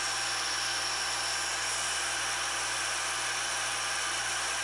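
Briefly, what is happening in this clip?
Alexander Model 3A pantograph engraving machine running, its spindle driving a fine cutter through a German silver (nickel silver) plate.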